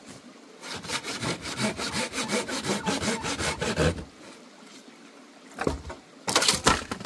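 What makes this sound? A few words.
scraping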